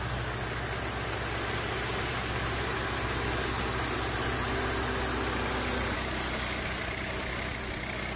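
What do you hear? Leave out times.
Small crawler wheat harvester running steadily while harvesting, its engine humming together with the cutter and threshing and winnowing machinery.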